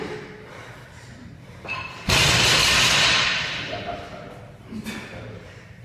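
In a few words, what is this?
barbell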